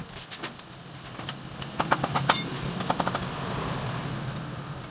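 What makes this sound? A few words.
power tool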